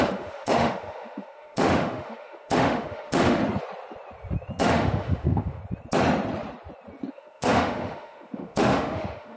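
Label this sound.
fireworks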